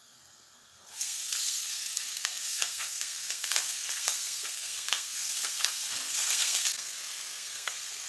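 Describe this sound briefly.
Hilsa steaks frying in hot mustard oil in a pan.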